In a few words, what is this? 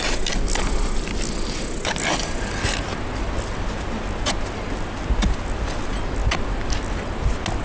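knocks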